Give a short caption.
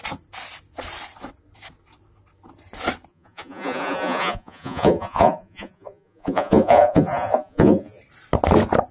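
Handling noise of a phone being picked up and repositioned.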